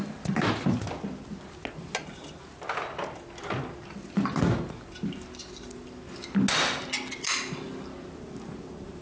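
Scattered knocks, taps and clatters of household objects being handled. There is a sharp knock about four and a half seconds in and two brighter clattering sounds around seven seconds.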